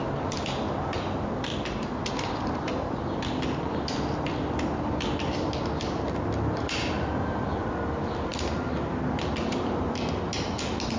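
Torque wrench ratcheting in short runs of clicks as the camshaft bearing cap bolts on a cylinder head are tightened down, with one sharper click about halfway through.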